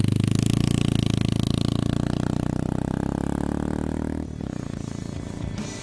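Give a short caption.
Royal Enfield Continental GT scrambler's 535 cc single-cylinder engine pulling away and riding off, slowly fading with distance, through a straight-looking exhaust with internal baffling.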